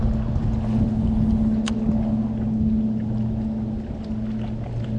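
Electric trolling motor humming steadily, cutting out for a moment near the end. A single sharp click comes about two seconds in.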